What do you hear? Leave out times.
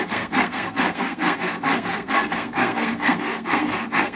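Handsaw cutting through a wooden boat plank with rapid, even strokes.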